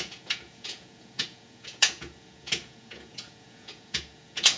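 A run of light, irregular clicks and taps, about two or three a second, from hands handling test gear on a bench.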